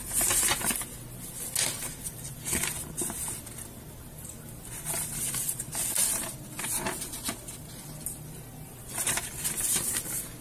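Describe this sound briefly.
Hands handling a paper instruction manual and a new multimeter with its packaging. Scattered light rustles and clicks come first.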